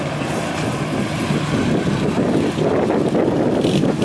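Classic car's engine running at low speed as the car rolls slowly past, a steady low hum.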